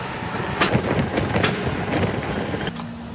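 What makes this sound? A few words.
factory machinery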